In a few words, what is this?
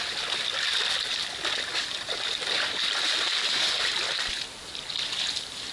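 animal splashing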